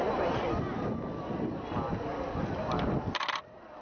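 People talking close by, then a quick run of sharp clicks near the end.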